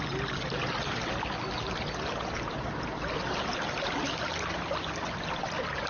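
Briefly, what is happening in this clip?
Tuckasegee River current rushing and gurgling steadily, heard close to the water's surface.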